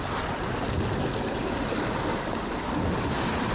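Sea waves washing against the shore, with wind buffeting the microphone; the surf grows a little louder about three seconds in.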